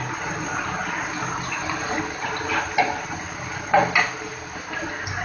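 Oil sizzling steadily as batter cakes deep-fry in a pan. A spatula knocks against the pan a few times in the second half, loudest a little over three and a half seconds in.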